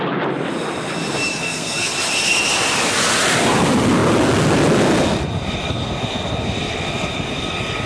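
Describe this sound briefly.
F-35 Lightning II jets' Pratt & Whitney F135 turbofan engines, heard across several spliced clips.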